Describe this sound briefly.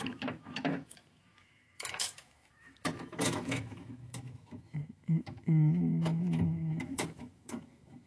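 Irregular metal clicks, taps and light knocks from a hand working the door latch linkage inside a 1977 Ford Falcon XC door, fitting the handle rod and its retaining clip onto the latch lever.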